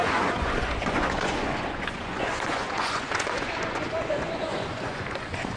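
Ice hockey play on an indoor rink: skate blades scraping the ice, with repeated sharp clacks of sticks and puck and players' shouts.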